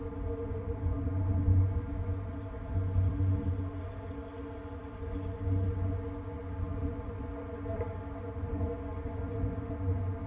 Maribor, Slovenia - one square meter: handrail support poles, second pair
a series of poles along the riverside that once supported handrails for a now-overgrown staircase down to the waters edge. the handrails are now gone, leaving the poles open to resonate with the surrounding noise. all recordings on this spot were made within a few square meters' radius.